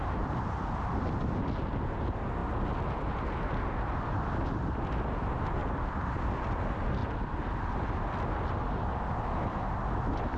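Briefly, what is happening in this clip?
Steady rush of wind over a bike-mounted action camera's microphone while cycling, mixed with continuous road traffic noise.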